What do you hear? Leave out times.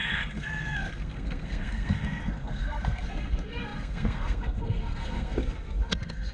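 Wind rumbling on a bike-mounted action camera's microphone and tyres rolling over a gravel road, with people's voices and a rooster crowing.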